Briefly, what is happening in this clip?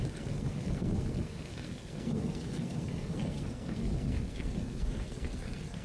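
Thunderstorm: rain falling steadily under low, rolling thunder.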